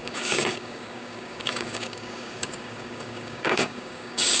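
Handling noise from satin ribbon petals being picked up off the tabletop and worked into the flower: a few short, soft rustles and taps, with one sharp click about three and a half seconds in.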